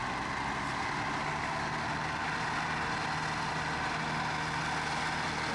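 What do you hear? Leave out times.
LKT 81 Turbo forestry skidder's turbocharged diesel engine running steadily as the skidder drives over dirt.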